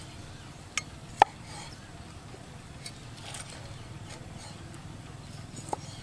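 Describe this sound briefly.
Cleaver cutting boiled cow foot on a wooden chopping block: a few irregular sharp knocks of the blade hitting the board.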